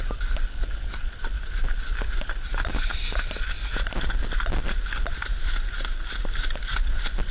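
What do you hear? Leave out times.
Horse's hooves clopping along a leaf-covered dirt track, heard from the saddle as a string of irregular sharp knocks, under a steady low rumble of wind on the microphone.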